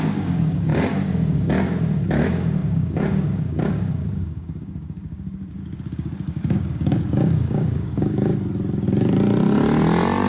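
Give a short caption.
Motorcycle's air-cooled single-cylinder engine idling steadily through an aftermarket slip-on exhaust.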